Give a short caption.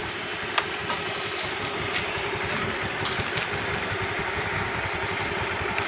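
Small scooter engine idling steadily.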